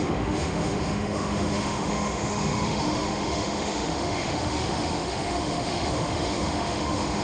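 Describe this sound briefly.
Inside an MTR M-Train electric multiple unit running through a tunnel and slowing into a station: steady wheel-on-rail rumble and motor hum.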